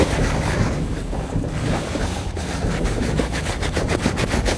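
Leather cleaning brush scrubbing back and forth over cowhide leather wet with leather cleaner: a quick, repeated bristle scratching.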